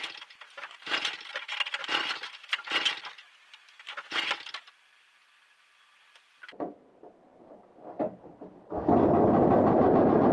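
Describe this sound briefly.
A run of short crackling, clinking handling noises at a 1968 Polaris Mustang snowmobile.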